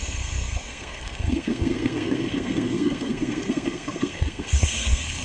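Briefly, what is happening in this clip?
Scuba diver breathing through a regulator underwater: a short hissing inhale.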